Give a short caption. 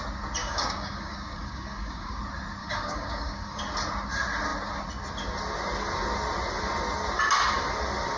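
Scuffling, rubbing and squeaks of bodies moving against each other and a gym mat during grappling, over a steady hum.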